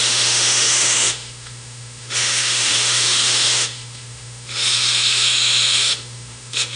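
Aerosol can of non-chlorinated brake parts cleaner spraying through its red extension straw onto small rifle parts. It sprays in three hissing bursts of about one and a half to two seconds each, with short pauses between them, and a fourth burst starts near the end.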